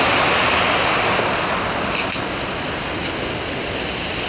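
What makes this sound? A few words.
waves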